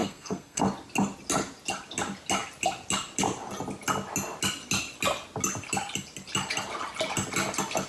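A spoon stirring liquid in a glass mixing bowl, clinking against the glass about two to three times a second as gelatin jelly is dissolved in water.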